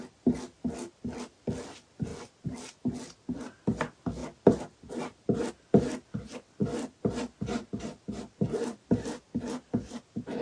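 Plastic squeegee scraping chalk paste back and forth across a silkscreen stencil on a board, in quick even strokes about three a second, skimming lumpy paste down through the mesh.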